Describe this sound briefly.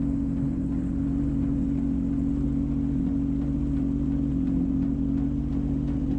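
Sea-Doo GTX 155 jet ski engine running at a steady speed while underway, a constant low drone with no change in pitch.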